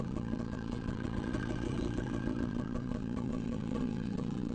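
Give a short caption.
Motorcycle engine running and revving as the bike pushes through tall grass.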